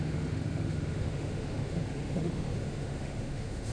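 Car driving past on wet pavement, a steady low engine-and-tyre rumble that eases as it moves off.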